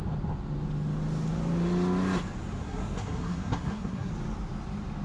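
BMW F80 M3's S55 twin-turbo straight-six, fitted with resonated downpipes, a single midpipe and stock mufflers, heard from inside the cabin while driving. The revs climb for about a second and a half, then drop off abruptly a little before two and a half seconds in, after which the engine runs steadily.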